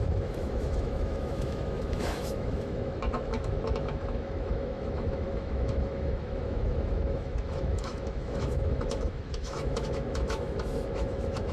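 A steady low rumble with a faint, even hum underneath, broken by scattered light clicks and taps from hand tools, with a small cluster of them near the end.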